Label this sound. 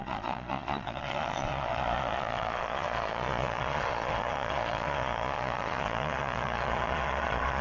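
truck engine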